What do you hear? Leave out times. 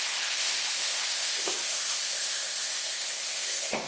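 Cornmeal-coated catfish fillets frying in oil in a skillet.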